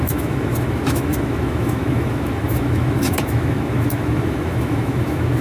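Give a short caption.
A steady low background hum, with a few light clicks and soft rustles of paper banknotes being handled and pressed down on a tabletop.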